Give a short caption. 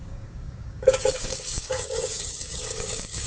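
Chopped onion hitting hot olive oil in an aluminium pressure cooker.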